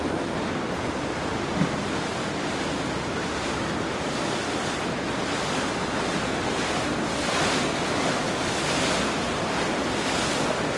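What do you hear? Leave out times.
Steady rushing of wind and water: wind buffeting the microphone over the wash of the river, slowly growing louder.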